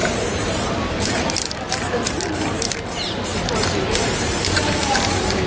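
Aerosol spray paint can spraying in a series of short hissing bursts with brief pauses between them.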